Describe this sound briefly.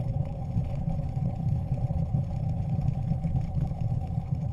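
Cruiser motorcycle engine running steadily at low speed, heard from on the bike, with its sound weighted low and no revving up or down.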